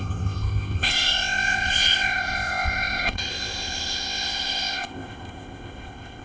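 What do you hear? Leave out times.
Kittens meowing over and over.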